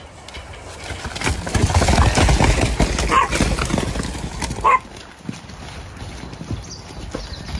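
Horses galloping over soft, muddy turf, their hooves thudding in a quick run of hoofbeats that is loudest for a few seconds about one and a half seconds in, then dies down to scattered steps.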